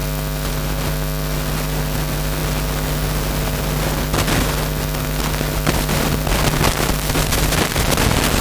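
Steady electrical mains hum. From about halfway through, chalk taps and scratches on a blackboard as digits are written, loudest near the end.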